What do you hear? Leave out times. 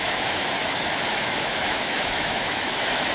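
Waterfall.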